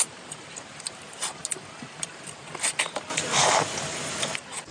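Close-miked sounds of eating fish curry with the fingers: scattered wet mouth clicks and lip smacks. A longer, wet, noisy stretch lasts about a second, starting about three and a half seconds in.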